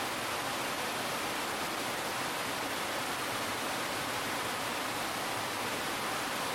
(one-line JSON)
{"title": "得子口溪, Jiaoxi Township, Yilan County - Waterfalls and stream", "date": "2016-12-07 11:27:00", "description": "Waterfalls and stream\nZoom H2n MS+ XY", "latitude": "24.83", "longitude": "121.75", "altitude": "145", "timezone": "GMT+1"}